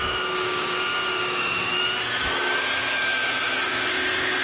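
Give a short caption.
DeWalt electric rotary polisher running steadily with a foam pad, buffing polish into a plastic headlight lens. Its motor whine holds a steady pitch that wavers slightly a few times.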